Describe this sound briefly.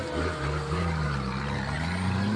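Off-road buggy's engine revving hard under load as it climbs a muddy dirt slope.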